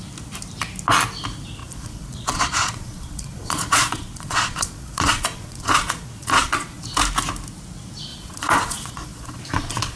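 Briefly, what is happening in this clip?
Kitchen knife chopping raw peeled shrimp on a wooden cutting board.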